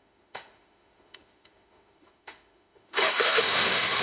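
Scooter engine started: after two faint clicks it cranks briefly, about three seconds in, catches and settles into a steady idle.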